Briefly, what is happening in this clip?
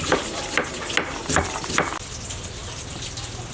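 Fish frying in hot oil, sizzling.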